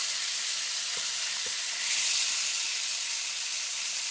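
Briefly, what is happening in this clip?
Ham slices wrapped around shredded cabbage sizzling steadily as they fry in oil in a nonstick frying pan. A few light clicks come from the spatula and wooden spoon turning the roll in the pan.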